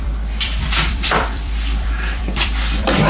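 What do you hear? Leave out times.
Metal wire racks being slid into the rails of a PowerAirFryer Pro oven, a string of light clicks, clinks and rattles over a faint low hum.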